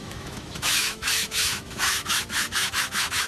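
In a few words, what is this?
sandpaper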